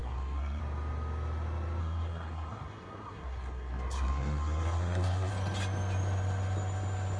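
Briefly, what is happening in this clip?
Caterpillar D10T bulldozer's twelve-cylinder C27 diesel working hard under load while the rear ripper shank tears through the ground, with a high whine rising and falling over the engine and scattered track clanks.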